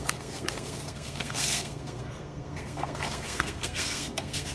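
Paper rustling and sliding as thick handmade journal pages are turned and handled, with small taps and one brief louder swish about one and a half seconds in.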